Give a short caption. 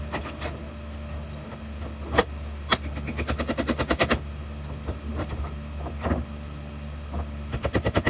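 Metal hand tools clicking and knocking against the metal parts of a Harken roller-furling drum.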